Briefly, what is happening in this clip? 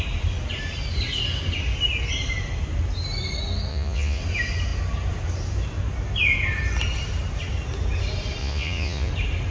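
Birds calling in surrounding trees: many short high chirps and quick downward-sliding calls, scattered across the whole stretch, over a steady low rumble.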